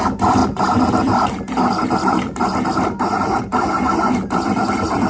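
Vinyl cutter cutting a design in white flock heat-transfer vinyl: its motors buzz steadily as the blade carriage and pinch rollers move, broken by several brief pauses between strokes.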